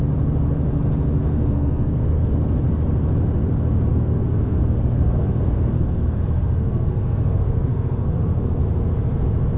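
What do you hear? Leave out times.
A road train's diesel engine droning steadily under way at highway speed, heard from inside the cab, with road and tyre noise.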